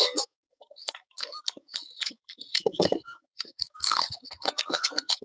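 Mouth sounds of a person eating rice and vegetables by hand: chewing and lip-smacking with many quick, irregular wet clicks, a few louder ones about three and four seconds in.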